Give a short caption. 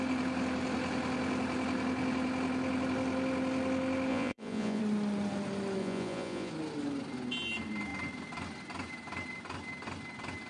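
Sonalika 750 tractor's diesel engine running under way, heard from the driver's seat.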